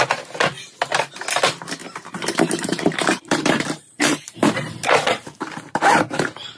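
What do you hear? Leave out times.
Irregular clicks, clacks and rustles of makeup being handled: compacts, palettes and tubes picked up, knocked together and set down in clear acrylic drawers.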